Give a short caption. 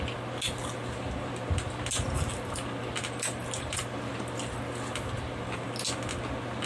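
Close-miked mukbang eating sounds: irregular small wet clicks and smacks of lips and chewing as rice and pork adobo are eaten by hand.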